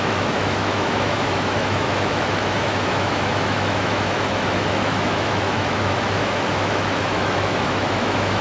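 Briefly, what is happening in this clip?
E5 series Shinkansen train passing through a station at speed.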